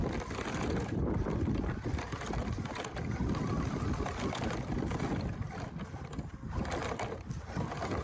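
Battery-powered RC monster truck (NKOK Ford F-150 Raptor) driving over gravel and rock, heard close from on board: a rough rumble of its drivetrain and tyres with constant crackling and rattling from the stones.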